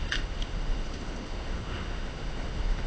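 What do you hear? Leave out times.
Kayak paddle strokes.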